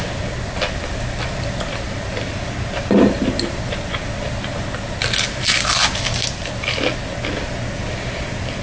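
Biting and chewing extra-crispy fried chicken wings: a dull knock about two and a half seconds in, then a run of sharp crackling crunches between about four and a half and six seconds in.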